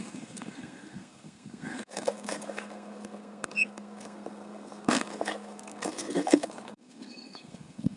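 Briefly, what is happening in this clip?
Rustling and wing-flapping of small birds being handled and moving about in a cage, in several short cuts.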